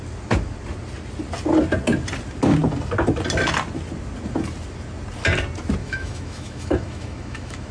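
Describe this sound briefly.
Scattered metallic clinks, knocks and rattles of hands and tools working on a car's front strut and suspension.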